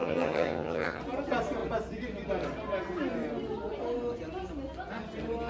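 Several people talking at once: lively chatter of a small group.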